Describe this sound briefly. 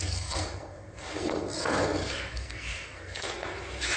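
Snap-off utility knife cutting a hard rubber gym floor tile: quiet scraping strokes and a few sharp clicks.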